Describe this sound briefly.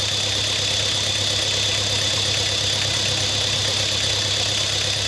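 Tata Indica Vista engine idling steadily, heard close up under the open bonnet, with a steady high-pitched whine over it. The engine is losing a lot of coolant, which is taken for a head gasket fault.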